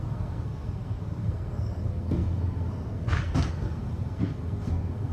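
A few sharp knocks and thuds over a steady low rumble. The two loudest come close together about three seconds in.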